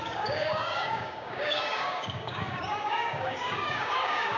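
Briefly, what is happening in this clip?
A basketball being dribbled on a hardwood court, with voices calling out on and around the court in a near-empty arena.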